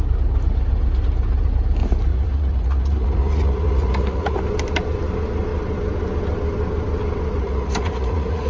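Car cabin ambience with the engine idling: a steady low rumble that eases about three and a half seconds in, when a steady hum sets in, with scattered light clicks.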